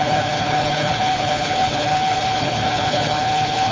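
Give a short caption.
Radio-controlled helicopter's motor and rotor blades running steadily while it hovers on a pivoting training stand, with a constant high whine.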